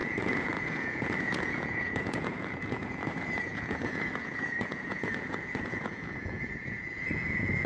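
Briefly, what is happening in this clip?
Fireworks going off in rapid succession: a string of bangs and crackles from aerial shells bursting.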